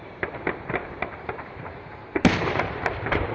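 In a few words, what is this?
fireworks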